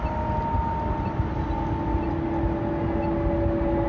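Distant fire engine siren holding a steady tone with overtones that falls slowly in pitch, over a low rumble of traffic.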